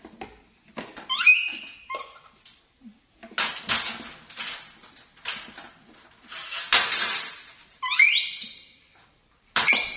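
Pet monkey squealing: four short calls that each sweep sharply upward in pitch, two in the first couple of seconds and two near the end, with loud noisy bursts between them.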